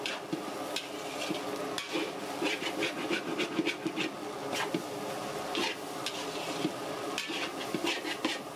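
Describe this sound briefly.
Metal spatula scraping and turning fried rice in a steel wok, sharp scrapes and clanks coming thick and fast over a steady sizzle of frying.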